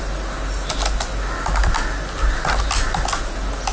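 Computer keyboard being typed on: short runs of key clicks, a few keystrokes at a time with gaps between, over a steady low hum.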